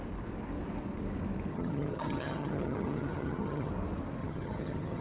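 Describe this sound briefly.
Steady low rumble of wind and road noise from a bicycle ride.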